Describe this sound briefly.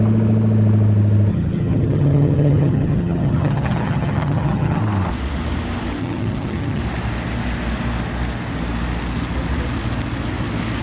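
Car engine idling.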